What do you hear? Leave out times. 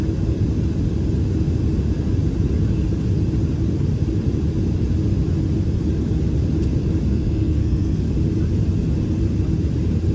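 Steady cabin noise inside a Boeing 767-400 on approach with its flaps extended: a deep, even rumble of engines and rushing air, with a faint steady hum under it.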